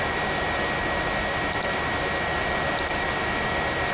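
Two faint computer mouse clicks, a little over a second apart, over a low steady hiss with a thin high whine.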